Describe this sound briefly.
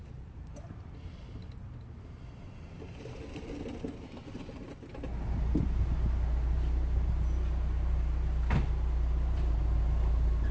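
A knock and faint handling noises under the car.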